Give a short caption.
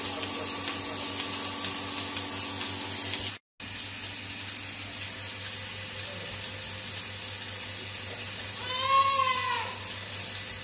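Electric milking machine's dry vane vacuum pump running steadily.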